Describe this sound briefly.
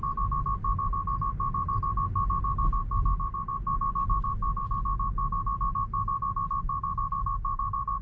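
Tesla Model 3's 'take over immediately' alarm.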